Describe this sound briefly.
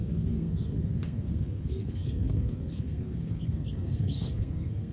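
Outdoor ambience: scattered faint bird chirps over a steady low rumble and a thin, steady high-pitched hiss.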